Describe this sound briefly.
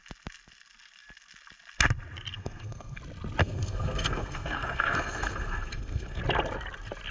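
Water churning and gurgling around an underwater camera.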